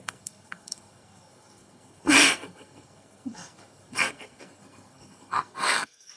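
A few faint clicks, then four short breathy, hiss-like bursts, the first about two seconds in and the loudest.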